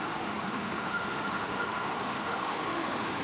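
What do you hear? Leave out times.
Silica sand washing plant machinery running: a steady, continuous mechanical din from the conveyors, screw sand washer and vibrating screen, with a broad hiss and a faint steady whine through it.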